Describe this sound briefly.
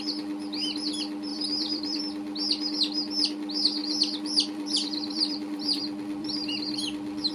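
Baby chicks and a duckling peeping: short, high-pitched, falling peeps.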